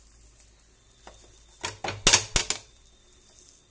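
A metal spatula chopping through an omelette and knocking against a non-stick frying pan. It makes a cluster of sharp clinks about two seconds in, with a few fainter taps before and after.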